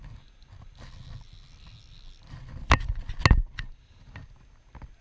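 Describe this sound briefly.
Low, fluctuating rumble of wind and handling noise on a head-mounted camera's microphone.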